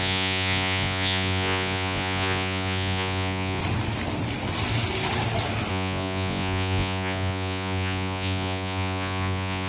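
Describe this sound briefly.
Gram-flour-battered fish pieces deep-frying in hot oil in a kadai, a steady sizzle with a few light clicks.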